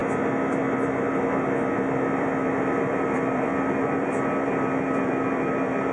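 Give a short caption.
Cabin noise inside an Airbus A320 climbing after takeoff: the steady drone of the wing-mounted jet engine and rushing air, with a couple of steady humming tones held under it.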